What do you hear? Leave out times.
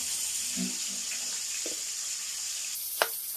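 Cleaver chopping ginger on a plastic cutting board.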